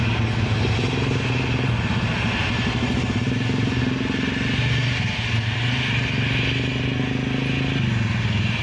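Small motorcycle engines idling close by, a steady low putter, with the hiss of an Airbus A320's jet engines at taxi power behind them.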